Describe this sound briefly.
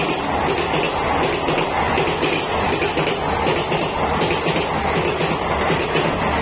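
Indian Railways WAP-4 electric locomotive hauling the 12695 Superfast Express through a station at speed.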